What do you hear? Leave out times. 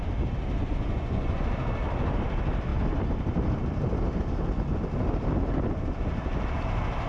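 Diesel engine of a 2011 International WorkStar 7600 dump truck idling steadily.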